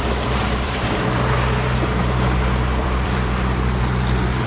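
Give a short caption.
A motorboat's engine running steadily, a low even hum, over a hiss of water and wind.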